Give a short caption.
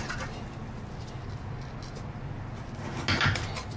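Chef's knife cutting through bars of palha italiana, chocolate fudge set with crisp biscuit, on a granite countertop.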